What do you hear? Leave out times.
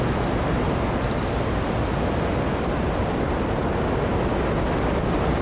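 Steady rush of ocean surf and wind.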